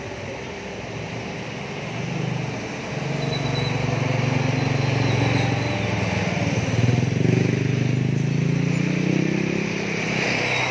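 Road traffic passing close on a highway: vehicle engines swell and fade with gliding pitch, loudest in the middle, and tyre noise builds near the end as another vehicle approaches.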